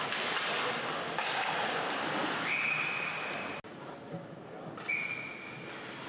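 Ice hockey referee's whistle: one long blast about halfway through, stopping play, and a second, shorter blast near the end, over crowd voices and rink noise.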